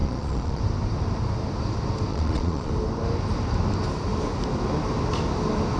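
Class 170 Turbostar diesel multiple unit running slowly into the platform: a steady low rumble from its diesel engines and wheels on the rails.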